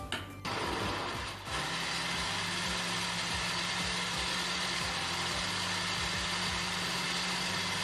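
Black+Decker countertop blender motor switching on with a click about half a second in, dipping briefly, then running steadily as it blends a thick fruit, yogurt and milk smoothie.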